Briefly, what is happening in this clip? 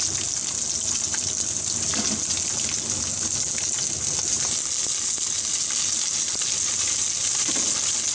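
Floured black sea bream bones and trimmings deep-frying in a pan of hot oil: a loud, steady, dense sizzle, with a few faint knocks from the chopsticks turning the pieces.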